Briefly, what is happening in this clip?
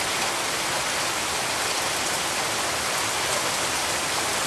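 A steady, even hiss like falling rain that holds level without a break.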